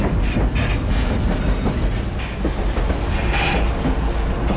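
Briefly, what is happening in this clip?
White Pass & Yukon Route narrow-gauge passenger train running, heard from the open end platform of a coach: a steady rumble of wheels on rail with repeated clicking over the rail joints.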